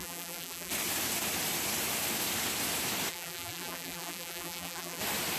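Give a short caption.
Heavy rain pouring down steadily: a dense, even hiss of countless drops that keeps up without a break.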